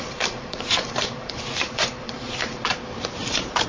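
Wildwood Tarot cards being handled and drawn from the deck: a string of irregular light card snaps and taps, the sharpest about two seconds in.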